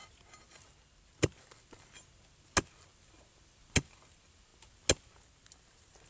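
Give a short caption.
A narrow metal spade chopping into soil and roots around a tree's root ball to dig it out.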